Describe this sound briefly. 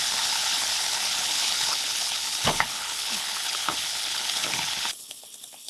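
Shrimp, tomato and green onion sizzling in a nonstick frying pan while a wooden spoon stirs them, with occasional sharp knocks of the spoon against the pan.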